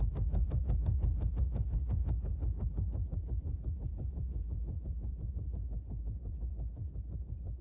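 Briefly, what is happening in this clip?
Helicopter rotor blades chopping in a fast, even beat over a deep rumble.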